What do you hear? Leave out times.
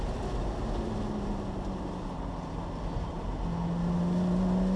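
Porsche Boxster Spyder's flat-six engine at full throttle on a race track, heard from the car.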